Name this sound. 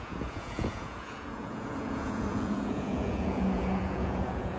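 vehicle engine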